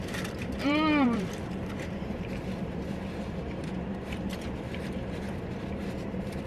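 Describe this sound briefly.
Steady hum of a running car heard inside the cabin, under the small sounds of someone chewing a gyro.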